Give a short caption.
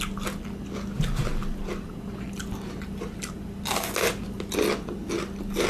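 Close-up chewing and crunching of raw herbs and vegetables, a dense run of small crisp crackles. A faint steady hum runs underneath.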